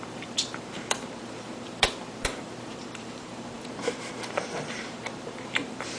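Toddler eating spaghetti with her fingers: a few scattered soft clicks and taps, mouth and hand noises, over a quiet room background, the sharpest pair about two and two and a half seconds in.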